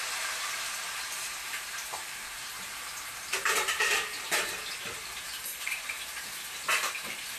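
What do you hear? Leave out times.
Strips of raw beef liver hitting hot frying oil.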